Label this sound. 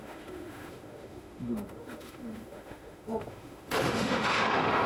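shotgun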